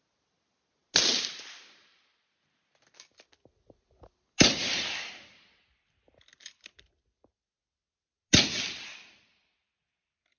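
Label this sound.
rifle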